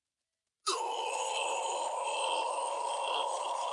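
Isolated deathcore harsh vocal: one long scream held steadily for about three seconds, starting about a second in and cutting off sharply at the end.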